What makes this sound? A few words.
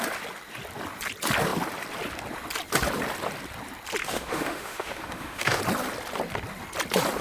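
kayak paddle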